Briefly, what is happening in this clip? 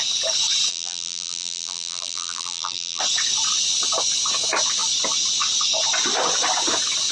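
A steady high-pitched chorus of insects, with scattered light knocks and clicks.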